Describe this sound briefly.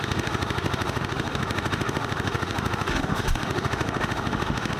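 Antique vertical single-cylinder hit-and-miss gas engine, a Foos Scientific, running steadily amid a dense din of engines.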